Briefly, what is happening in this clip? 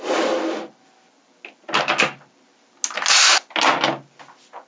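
Small magnetic balls clicking and clattering as strips of them are snapped together, pulled apart and set down on a table.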